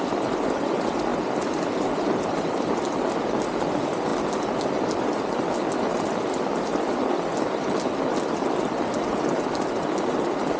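Steady rain: a dense, even hiss with many sharp ticks of drops striking close by.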